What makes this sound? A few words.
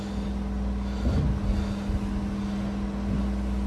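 hum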